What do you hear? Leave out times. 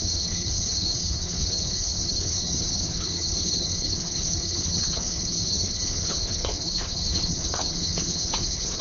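Crickets chirping in a steady night chorus, with faint scattered clicks over it.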